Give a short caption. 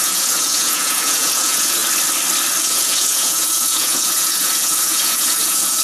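Kitchen tap running into a stainless-steel sink.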